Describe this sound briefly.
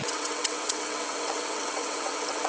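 Steady low mechanical hum with a few faint clicks.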